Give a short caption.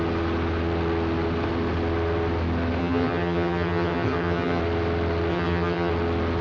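Cessna 172's piston engine and propeller running at a steady pitch, heard inside the cockpit as a loud, even drone with a deep hum under it.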